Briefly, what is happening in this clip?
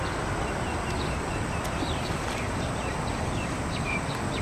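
Small birds chirping in short, scattered notes, some sweeping down in pitch, over a steady hum of road traffic.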